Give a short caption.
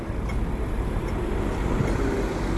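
Road traffic on a busy city street: buses and cars passing close by.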